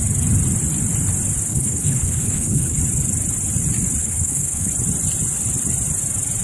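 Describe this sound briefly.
Crickets chirring in one steady, high-pitched drone, with a low, uneven rumble underneath that swells and fades.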